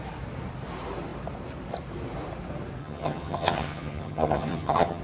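A few sharp mechanical clicks and knocks, in a cluster about three seconds in and another a second later, over a steady low hum.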